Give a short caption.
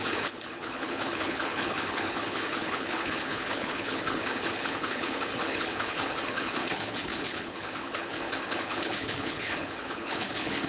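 Antique hand-cranked double-carriage mechanical calculator being cranked quickly and continuously for repeated-addition multiplication, giving a steady rattling clatter of gears and carriage.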